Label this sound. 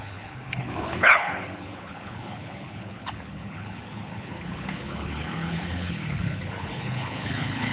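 dog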